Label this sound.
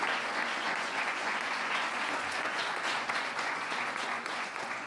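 applause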